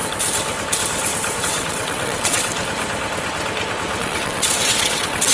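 Small engine idling with a fast knocking beat, under a hiss that swells and fades in bursts.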